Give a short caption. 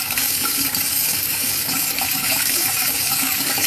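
Bathroom tap running in a thin stream into a white washbasin, a steady splashing, with irregular extra splashes where a kitten's paw breaks into the stream.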